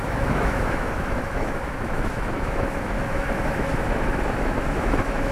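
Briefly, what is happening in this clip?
Motorcycle riding at highway speed: steady wind rush over the microphone mixed with engine and road noise, with a faint steady hum.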